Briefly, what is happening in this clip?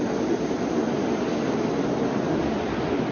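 Retired New York City subway R42 cars hauling a garbage train through an underground station: steady, loud running noise of the train on the track.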